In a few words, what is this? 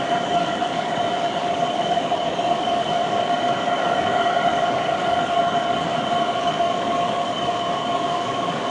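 drone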